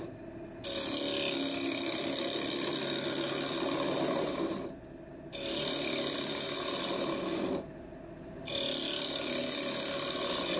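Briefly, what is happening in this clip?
Woodworking power tool working wood, in short clips cut together with brief breaks between them.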